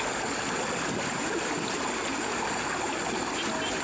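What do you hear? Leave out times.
A steady outdoor background hiss with a constant thin high whine above it, and faint rustles and crinkles as dry pulled weeds are gathered up in a plastic sheet.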